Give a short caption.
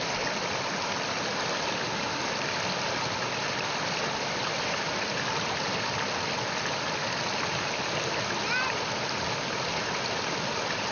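Shallow rocky river rushing over and around boulders: a steady, even rush of water.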